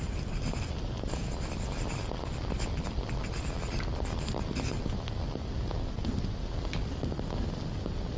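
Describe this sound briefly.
Pen scratching across paper in stretches of writing strokes, with scattered crackles and pops from burning candles.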